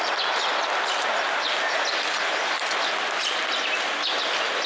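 Steady rain falling, with many short, high-pitched ticks and chirps scattered through it.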